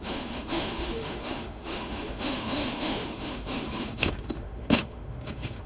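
Right-angle drill with a 1 1/8 inch hole saw cutting into the plastic wall of a truck's center console, grinding in short pulses about twice a second. It stops about four seconds in, followed by two sharp clicks.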